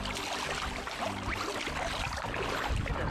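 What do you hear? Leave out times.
River water splashing and sloshing around a landing net as a hooked fish is worked close in.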